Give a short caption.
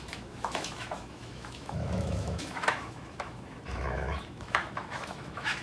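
Sheepadoodle puppies growling and yelping as they jostle to nurse under their standing mother.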